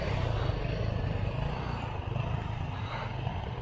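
Steady low rumble of a moving bicycle ride along a city street, with nearby motor traffic running.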